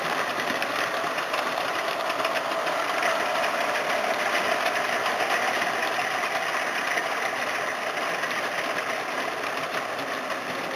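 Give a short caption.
S gauge model train running on the layout: a steady rolling clatter of the American Flyer gondola cars' wheels on the three-rail track, with the whir of the S Helper diesel switchers' motors.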